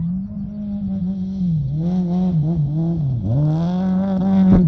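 Rally car engine approaching hard on a gravel stage. The revs rise and dip again and again as the driver lifts and shifts, and it grows louder until the car passes near the end, loudest there with a brief crackle.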